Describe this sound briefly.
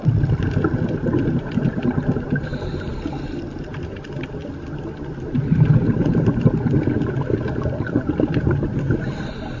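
Scuba diver breathing through a regulator, heard underwater through the camera housing.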